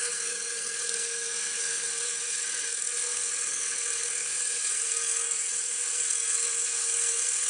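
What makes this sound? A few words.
wood lathe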